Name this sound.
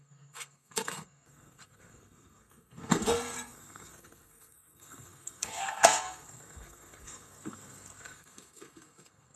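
cooking pot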